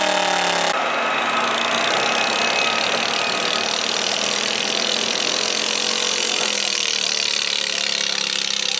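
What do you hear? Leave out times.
Garden tractor engines running hard in a tractor pull.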